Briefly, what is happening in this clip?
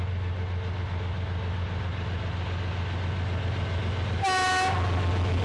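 Two ST40s diesel locomotives hauling a freight train, their engines giving a steady low drone as they approach and pass.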